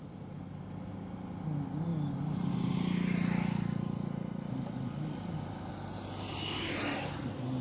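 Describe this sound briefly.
Road traffic passing on a highway, with about four vehicles going by one after another.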